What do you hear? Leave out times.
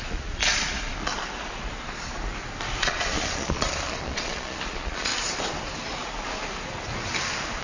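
Ice hockey skates carving and scraping on the ice through continuous play.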